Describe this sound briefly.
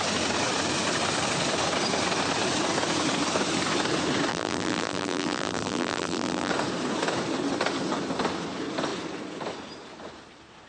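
Narrow-gauge steam locomotive pulling a train of coaches, growing steadily louder as it approaches and passes close by.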